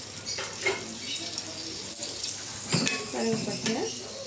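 Cinnamon sticks frying in hot coconut oil, a steady crackling sizzle, with a metal ladle knocking sharply against the pot or lid about three seconds in.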